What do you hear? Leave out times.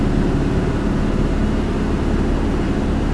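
Diesel engine of an Eicher-chassis sleeper bus running steadily under road and tyre noise, heard from inside the bus.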